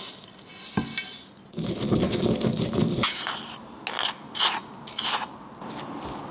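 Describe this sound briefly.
Sichuan peppercorns and sesame seeds dry-toasting in a frying pan, stirred with a silicone spatula: scraping with many small ticks of seeds against the pan.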